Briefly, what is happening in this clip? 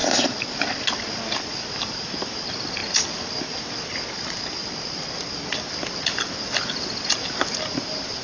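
A steady high insect chirring, with scattered sharp clicks and taps of bamboo being handled, and a few brief rustles.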